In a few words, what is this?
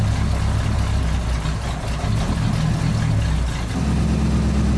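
RC vehicle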